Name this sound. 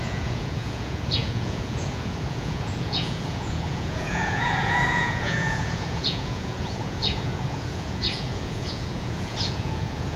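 rooster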